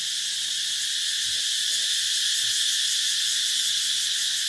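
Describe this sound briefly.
Cicadas singing in a loud, steady chorus.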